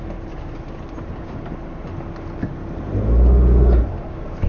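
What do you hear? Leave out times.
Camper van creeping over loose rock in a steep, dry stream bed, its engine humming steadily.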